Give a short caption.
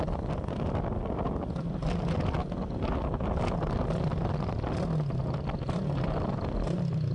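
Engine of the camera vehicle running steadily as it drives along the highway, its pitch wavering slightly, with a dense rush of road and wind noise.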